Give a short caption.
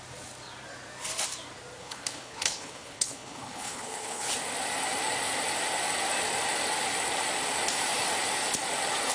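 Stick-welding arc from a repaired Rhino 160 inverter welder.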